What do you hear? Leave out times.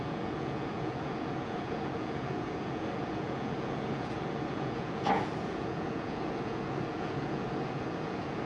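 Steady hum and rumble inside the passenger car of a 373 series electric train, its pitch unchanging, with a few scattered clicks and knocks.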